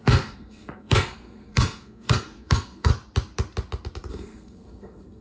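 A size-5 Umbro Neo Swerve football is dropped onto a hardwood floor and bounces a dozen or more times. The bounces come quicker and fainter until it settles about four seconds later.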